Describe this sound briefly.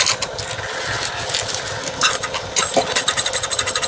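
Motorcycle fork held upside down over an oil drain pan while its damper rod is pumped to force the old fork oil out: scattered clicks and squishes.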